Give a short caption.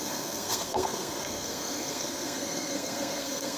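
Hands handling a plastic sap-collecting jerrycan and the tapped palm flower stalk.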